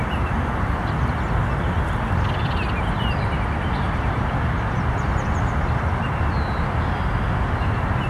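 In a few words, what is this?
bird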